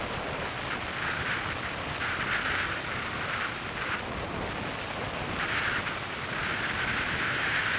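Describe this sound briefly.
Steady rush of wind and road noise from a car driving at speed on an open highway.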